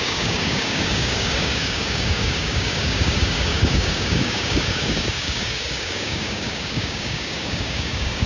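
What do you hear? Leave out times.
Torrential rain pouring steadily in a thunderstorm, with irregular low thumps of wind gusting onto the microphone.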